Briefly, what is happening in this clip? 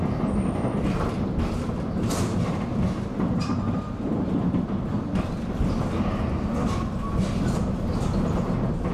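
Tram running along the rails, heard from on board: a steady low rumble with scattered clicks and knocks from the wheels and track.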